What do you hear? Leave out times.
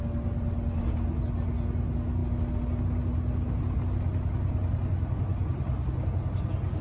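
Enviro 400 double-decker bus heard from inside the passenger saloon while driving: a steady, loud drone of engine and road noise.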